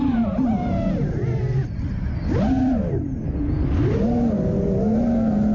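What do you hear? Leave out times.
FPV quadcopter's brushless motors whining.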